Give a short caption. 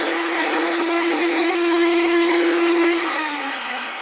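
Double-insulated corded electric drill running free.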